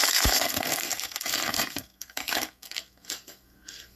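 Foil wrapper of a Donruss football card pack crinkling and tearing open for about two seconds. It then gives way to a few soft clicks and taps as the stack of cards is handled.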